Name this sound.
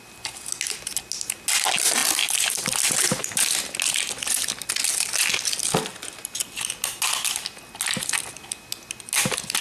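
plastic wrapper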